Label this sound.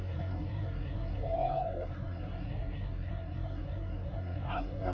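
motor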